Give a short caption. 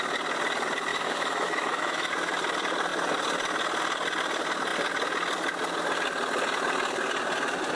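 BR Class 25 diesel locomotive D5217's Sulzer 6LDA28 six-cylinder engine working steadily at full power, heard from a window close behind the locomotive as the train runs along.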